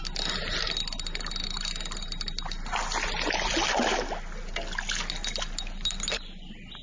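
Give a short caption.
Hooked Oscar cichlid splashing at the water's surface as it is landed, mixed with the clicking and rattling of a metal fish lip-grip and handling noise.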